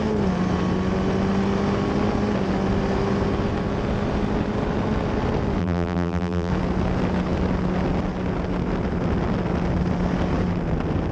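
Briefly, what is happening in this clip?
F1600 open-wheel race car's four-cylinder engine running hard at high revs, heard onboard over wind rush in the open cockpit.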